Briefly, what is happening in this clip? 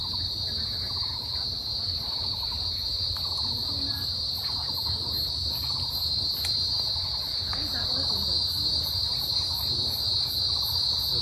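Steady high-pitched insect chorus, a continuous shrill trill.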